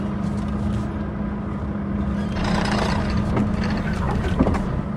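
Diesel engine of a Volvo FH log truck running with a steady hum, with a short hiss about two and a half seconds in and a couple of light knocks near the end.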